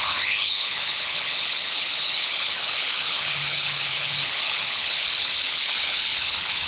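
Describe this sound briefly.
Handheld angle grinder switched on, spinning up and cutting into the aluminium cover plate over an Audi A2's former fuel tank.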